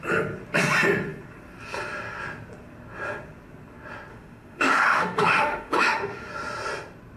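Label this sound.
cough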